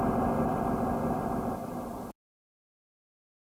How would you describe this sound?
Sound effects > Other
the voice of hell
this is what you hear when you enter hell.
abyss, voice